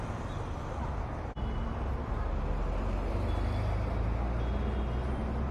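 Kawasaki ZX-10R's inline-four engine running as the bike pulls away, with road and wind noise. The sound cuts out for an instant about one and a half seconds in, then the engine comes in louder and steadier.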